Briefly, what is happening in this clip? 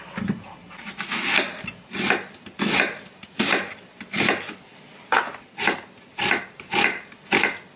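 Papery onion skin crackling as an onion is peeled with a knife.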